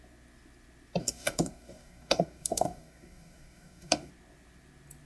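Computer mouse clicking: about nine short, sharp clicks, some in quick pairs, scattered over near silence.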